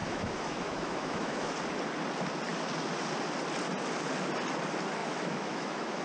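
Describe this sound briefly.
Fast river water rushing and splashing through riffles around a canoe's hull, with gusts of wind buffeting the microphone.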